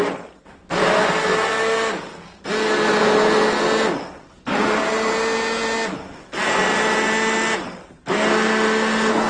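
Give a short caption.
Electric blender motor run in short pulses.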